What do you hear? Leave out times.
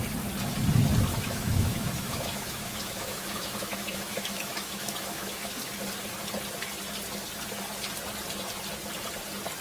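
Steady rain falling, with two rolls of thunder.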